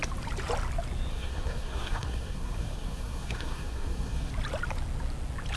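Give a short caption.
Water splashing and sloshing as a released blue catfish swims off at the surface.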